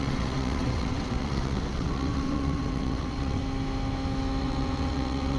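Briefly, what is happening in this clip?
Supersport motorcycle engine running at steady highway cruising speed under heavy wind and road rush.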